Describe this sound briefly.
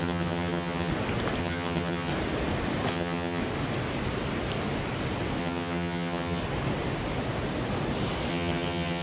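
Steady rush of a fast, shallow stream riffling over rocks right at the microphone.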